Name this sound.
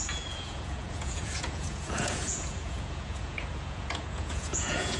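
bird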